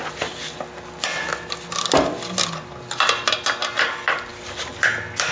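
Hand ratchet and socket clicking and clinking on metal while loosening the connecting-rod cap bolts of a small engine, with scattered sharp clicks and a run of quick ratchet clicks a little over three seconds in.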